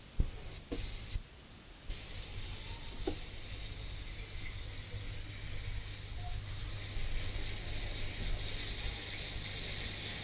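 A few light clicks, then a jet of gas starts hissing abruptly about two seconds in and runs on steadily, high and slightly crackly, with a low hum under it.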